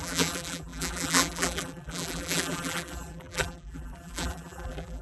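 Clear plastic packaging crinkling and rustling as it is handled and a folded shirt is pulled out of it. The crinkles come irregularly and grow fainter after about four seconds.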